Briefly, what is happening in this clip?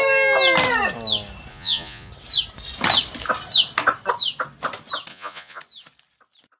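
A rooster flapping its wings in a quick run of claps.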